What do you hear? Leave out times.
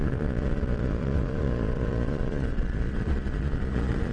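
Ducati 899 Panigale's V-twin engine pulling hard at highway speed, with wind rushing over the helmet microphone.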